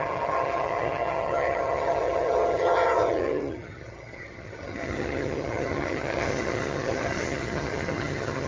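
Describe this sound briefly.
Train horn sounding a long blast.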